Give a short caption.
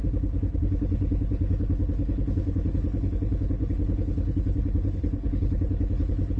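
Off-road vehicle driving along steadily: a constant engine drone and deep rumble with a continuous fine rattle.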